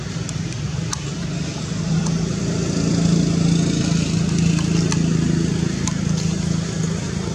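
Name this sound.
engine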